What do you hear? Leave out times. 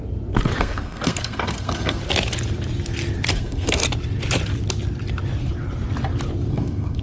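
Rustling and crackling of handling and movement close to a body-worn camera while a smallmouth bass is unhooked.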